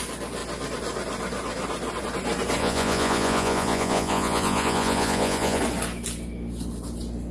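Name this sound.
butane torch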